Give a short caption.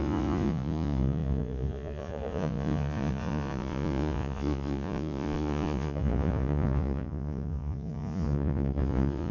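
Dirt bike engine being ridden, its pitch rising and falling with the throttle, with wind buffeting the helmet-mounted microphone.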